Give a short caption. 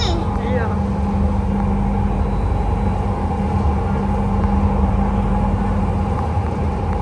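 Palembang LRT electric train heard from inside the car while running: a steady rumble with a steady hum underneath.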